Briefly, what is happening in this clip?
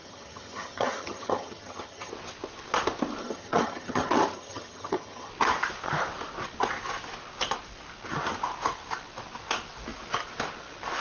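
Cardboard retail box being cut open with a multitool's knife blade and handled: irregular clicks, taps and scrapes of cardboard and packaging.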